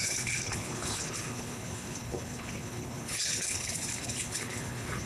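A drink sipped through a plastic straw from a glass mason jar: a crackly slurp at the start that fades within about a second, then a second, shorter slurp about three and a half seconds in.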